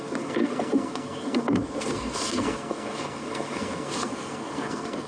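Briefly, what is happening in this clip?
A lioness feeding on a carcass.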